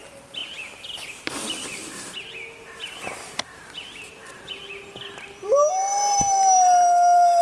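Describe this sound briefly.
A pack of arctic wolves howling in chorus.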